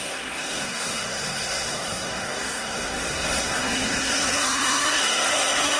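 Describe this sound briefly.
T-Rex 600 Nitro Sport RC helicopter in flight, its O.S. .50 Hyper nitro engine with MP5 muffler running at high revs with the rotor noise. The engine note wavers up and down in pitch as the helicopter manoeuvres.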